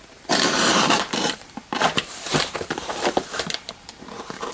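A folding knife that is not very sharp slitting tape along the seam of a cardboard box: scratchy slicing strokes through tape and cardboard, twice, with sharp crackles and clicks between.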